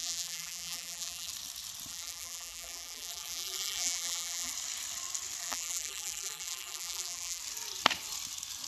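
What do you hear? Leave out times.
Radish paratha batter sizzling steadily in ghee on a hot tava.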